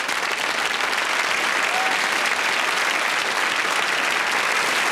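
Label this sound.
audience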